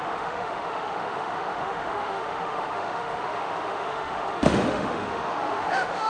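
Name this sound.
crowd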